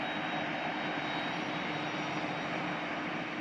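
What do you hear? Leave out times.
Jet airliners' turbofan engines running at idle on the apron: a steady, even rush of engine noise with a held low hum and a fainter high whine.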